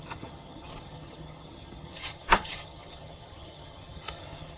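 Steady high chirring of crickets, with faint scattered clicks as hands work seasoning into a fish in a plastic basin, and one sharp click about halfway through.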